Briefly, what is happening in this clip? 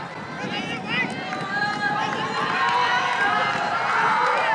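Several people shouting and calling out in raised, high voices, urging on runners in a race, over the steady background noise of an open stadium.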